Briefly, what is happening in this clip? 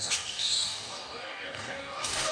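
Basketball court sounds: a ball bouncing with a few sharp hits, against the noise of voices in a large arena.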